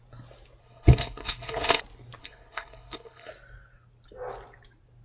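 A girl hiccuping with the hiccups: one sharp hiccup about a third of half a second in, the loudest sound here, then a cluster of louder knocks and noise around one and a half seconds in, and a short voiced hiccup near the end.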